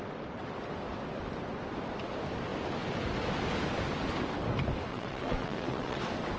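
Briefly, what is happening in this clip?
Whitewater rapids rushing and splashing loudly around a canoe, heard from water level.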